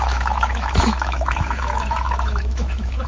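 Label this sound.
poured water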